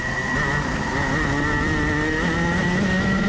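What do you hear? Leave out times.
Racing kart engine heard onboard at speed, its pitch climbing under acceleration and dropping away for corners several times over, with a steady high whine and wind rush underneath.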